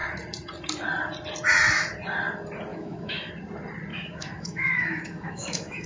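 Crows cawing repeatedly in short, harsh calls, the loudest about a second in, over light clicks of prawn shells being peeled by hand.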